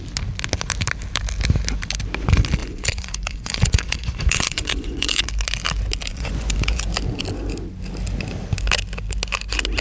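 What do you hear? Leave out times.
Small pieces of broken glass in clear plastic, crackling and clicking irregularly as they are flexed and rubbed between fingers close to the microphones.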